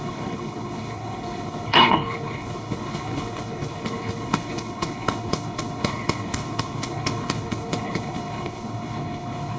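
Metal mesh sieve being tapped and shaken over a ceramic bowl to sift flour: one sharp clink about two seconds in, then a run of light, even ticks about three a second that stops shortly before the end.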